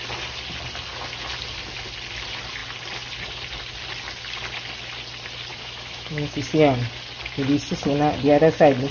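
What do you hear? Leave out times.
Turkey tails frying in hot oil, a steady sizzle.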